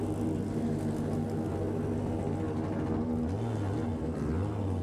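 Many motorcycle engines running together in a slow-moving pack, the nearest a straight-piped Honda Hornet. The engines rev up and back down a couple of times in the second half.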